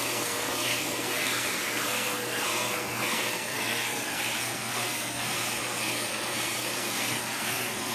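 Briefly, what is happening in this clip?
Dyson DC77 Animal upright vacuum running steadily, its wand and tangle-free turbine tool working carpeted stair treads.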